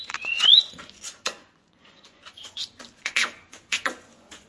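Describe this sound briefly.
Rose-ringed parakeet chirping.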